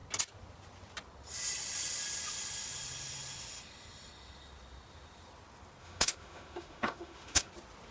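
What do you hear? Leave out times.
Metal clicks and knocks from closing up and connecting a resin-casting pressure pot.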